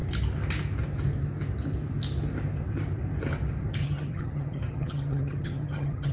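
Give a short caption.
Eating chicken biryani by hand: fingers mixing and scooping rice against a plate, with scattered small clicks and chewing sounds. A steady low hum runs underneath.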